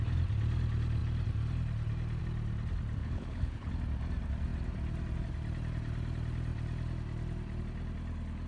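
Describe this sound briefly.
Suzuki GSX-R 750 K7's inline-four engine idling steadily.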